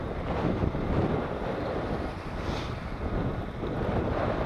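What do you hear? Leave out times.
Loud wind buffeting the microphone of a camera on a bike ridden along a sand and shingle beach, rising and falling in gusts.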